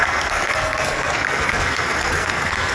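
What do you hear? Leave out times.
Audience applauding, the clapping gradually thinning out and fading.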